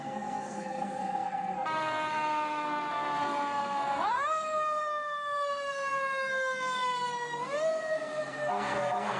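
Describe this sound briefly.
Fire truck siren sounding as the apparatus passes: the pitch rises quickly.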